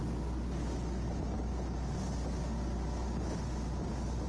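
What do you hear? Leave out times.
Motorboat running at speed through choppy lake water: a steady engine drone under the rush and hiss of water spraying off the hull. Wind buffets the microphone.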